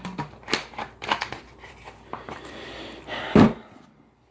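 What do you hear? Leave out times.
Close handling noise of a bottle.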